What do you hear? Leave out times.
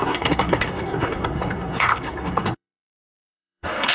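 Small clicks and taps of a spoon against a glass pesto jar and a metal pizza pan while pesto is dabbed onto a pizza.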